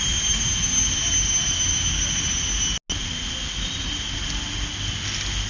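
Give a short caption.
A steady high-pitched whine of several held tones over a low rumble.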